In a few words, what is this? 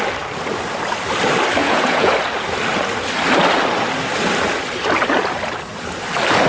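waves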